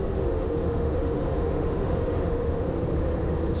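Sportbike engine running at a steady, unchanging pitch while cruising, with a constant rush of wind noise on the microphone.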